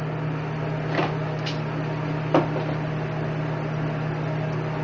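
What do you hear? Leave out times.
Kitten's plastic cone collar knocking and scraping against the floor, food bowls and a wall.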